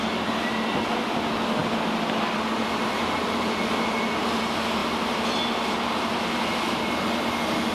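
Loud, steady rushing din with a low steady hum underneath, the sound of a large fabrication shop's ventilation fans and machinery.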